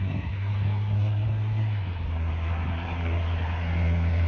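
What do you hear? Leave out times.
A low engine hum whose pitch shifts up and down in steps.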